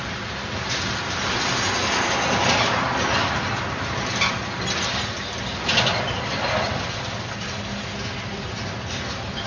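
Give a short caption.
Freight train of flatcars rolling past.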